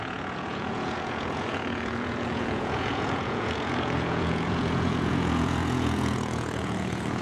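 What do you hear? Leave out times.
Mini Cup race cars' engines running at racing speed around a short oval, the sound swelling and fading in pitch and loudness as the cars go around and pass.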